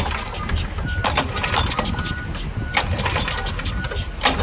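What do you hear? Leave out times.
Construction-site noise.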